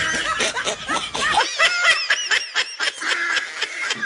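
Several people laughing and snickering in quick, high-pitched bursts.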